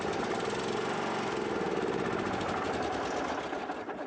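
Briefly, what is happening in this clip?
Kohler Magnum 16 hp engine on a Wheel Horse garden tractor running on full choke just after firing from a long cold crank.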